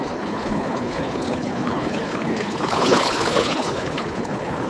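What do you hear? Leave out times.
Steady rush of a shallow river running over rocks.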